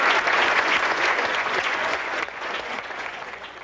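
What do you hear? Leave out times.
Large banquet audience applauding after a speech.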